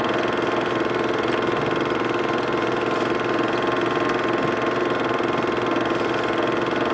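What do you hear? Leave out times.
Movie film projector running steadily: an unchanging mechanical hum of motor and film transport with a thin whine above it.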